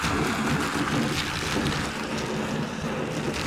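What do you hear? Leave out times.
Numatic Henry tub vacuum cleaner running, its hose and wand sucking at a pile of pennies and small colored pieces.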